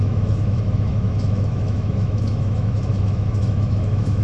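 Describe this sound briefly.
Steady low machine hum, like a fan or motor running, with faint ticks now and then.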